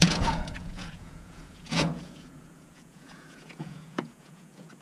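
Handling noises from work on a manure spreader's floor conveyor: a scraping, rattling burst about a second long at the start, a sharp knock about two seconds in, and a lighter click near the end.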